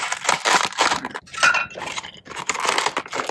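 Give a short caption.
Clear plastic blister pack of a diecast toy car being torn and pried open by hand: a run of irregular crinkling, crackling and tearing plastic.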